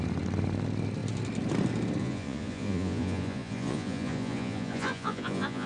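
Vehicle engines running with a low, steady rumble that eases after about three and a half seconds, with faint voices near the end.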